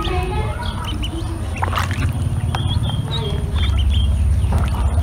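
Ducklings peeping: short high cheeps, coming regularly about three a second from around three seconds in, over a steady low hum.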